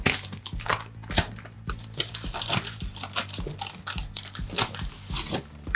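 Brown kraft paper wrapping crinkling and crackling as hands open and unfold it, a run of many short, irregular crackles.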